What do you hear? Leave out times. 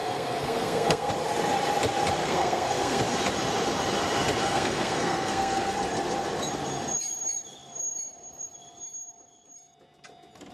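Chikuho Electric Railway 2000-series articulated car 2003 approaching and running past.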